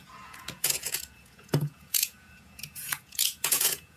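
Albums handled on a tabletop: a few knocks and clicks, a dull thud as one is set down about two seconds in, and short crinkling rustles of a clear plastic sleeve near the end.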